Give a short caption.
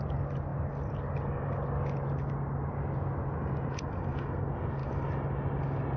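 Light, irregular clicking and ticking from a baitcasting reel as a hooked bass is reeled in, over a steady low rumble.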